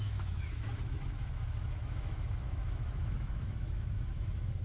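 Triumph Bonneville T120's parallel-twin engine running with a steady low rumble as the motorcycle rides along a cobbled road.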